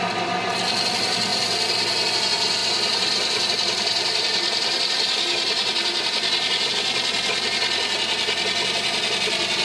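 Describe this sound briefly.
Steam-engine-driven circular saw bench running steadily while timber is fed through it, a constant whine with many overtones that does not change.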